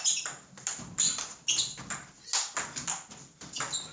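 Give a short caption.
Table tennis rally.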